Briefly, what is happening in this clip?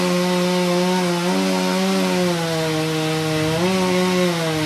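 Two-stroke chainsaw running at high revs in a cut.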